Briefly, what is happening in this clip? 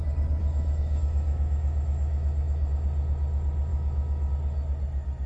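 A GM class 64 diesel-electric locomotive idling with a steady low drone.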